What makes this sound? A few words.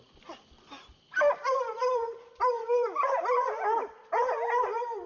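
dog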